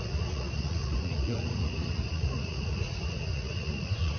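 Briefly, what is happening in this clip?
Insects droning steadily.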